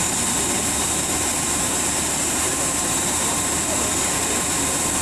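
Steady whine and rushing hiss of a parked Airbus A380's running machinery, unchanging throughout.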